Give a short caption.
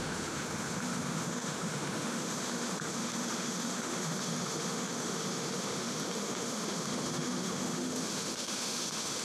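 Steady outdoor hiss.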